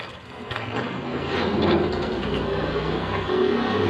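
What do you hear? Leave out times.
A German Shepherd's metal tether chain dragging and clinking across a tiled floor as the dog moves about.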